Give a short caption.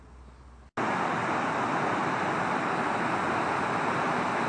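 Fast-flowing river water rushing over and around concrete stepping stones and a low weir.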